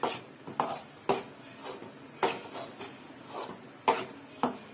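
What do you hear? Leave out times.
Metal spatula scraping and clanking against an aluminium kadai, with a steel plate knocking on its rim, as rice flour is stirred into boiling jaggery syrup.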